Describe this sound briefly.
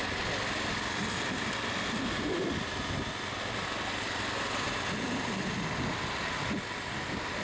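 Steady drone of a small engine over outdoor background noise.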